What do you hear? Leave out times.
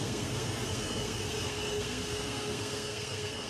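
Electric S-Bahn train passing close by.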